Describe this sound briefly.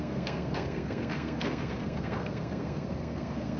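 SANY compact hydraulic excavator's diesel engine running steadily as it digs, with its hydraulic tone repeatedly coming and going as the boom and bucket work.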